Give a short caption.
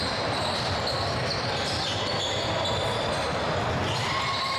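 Basketball game play on an indoor court: the ball bouncing amid the steady noise of play, with short high squeaks scattered throughout.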